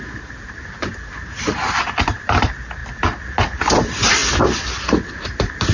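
Paper pages of a thick photobook being handled and turned: soft rustles and light taps, scattered through the middle and latter part.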